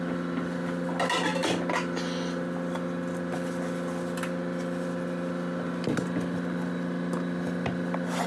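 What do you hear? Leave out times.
Vegetable peeler scraping the skin off a raw potato in short, irregular strokes.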